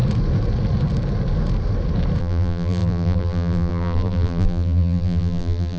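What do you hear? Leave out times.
Wind buffeting the microphone of a bike-mounted camera on a road bike riding at speed: a loud, steady, low rumble with the hiss of tyres on tarmac.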